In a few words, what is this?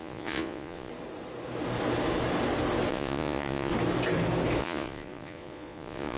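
lathe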